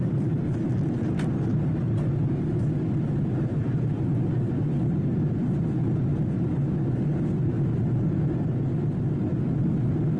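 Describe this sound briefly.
Steady cabin noise inside a Boeing 787-8 in flight: the low, even drone of the engines and the air rushing past the fuselage.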